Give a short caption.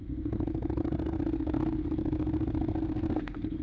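Honda NC700's parallel-twin engine running steadily under way on a gravel track, with stones and loose parts clattering. The engine note drops off briefly a few times.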